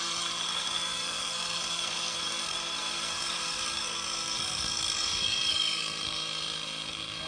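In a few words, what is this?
RC helicopter engine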